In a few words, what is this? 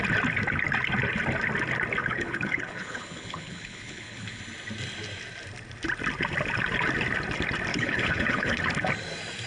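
scuba bubbles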